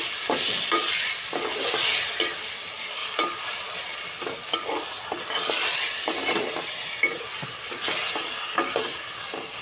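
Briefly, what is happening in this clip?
Chopped tomatoes and spices sizzling in hot oil in an aluminium pot while a wooden spatula stirs them, scraping and knocking irregularly against the pot's side and bottom.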